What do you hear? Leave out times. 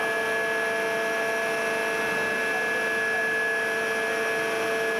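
Flood pumping station machinery running.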